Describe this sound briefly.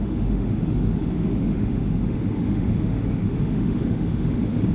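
Steady cabin noise of a Boeing 737 airliner in flight, engine and airflow heard from inside the cabin as an even, low rumble that does not change.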